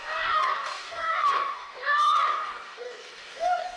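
Children yelling and shrieking without words: a string of short, high-pitched cries, with a shorter, lower call near the end.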